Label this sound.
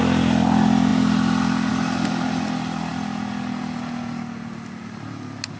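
engine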